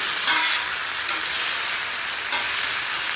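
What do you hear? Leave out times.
Chicken breasts and broccolini sizzling on a hot steel flat-top griddle. Two metal spatulas clack and scrape on the griddle surface as the food is tossed and moved.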